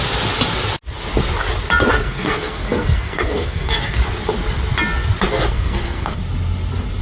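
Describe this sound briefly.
Chopped tomatoes frying in hot oil in an aluminium pot.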